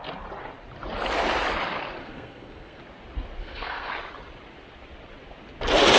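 Small waves washing up on a pebble shore: two soft swells of surf, one about one and a half seconds in and another about three and a half seconds in. A louder burst of noise begins near the end.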